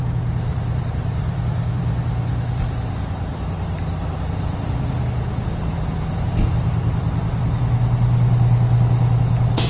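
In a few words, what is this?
fire engine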